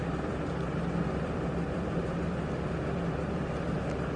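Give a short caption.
Steady background hum and hiss with a low constant tone, and a few faint ticks scattered through it.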